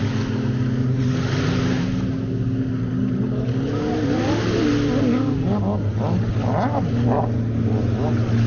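An engine running steadily at a constant pitch, a low drone with a hum.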